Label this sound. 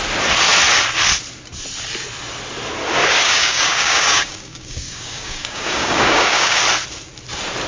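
cornstarch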